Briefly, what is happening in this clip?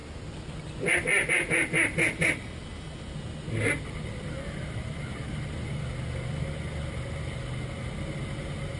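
Duck quacking in short series: single quacks, a quick run of four.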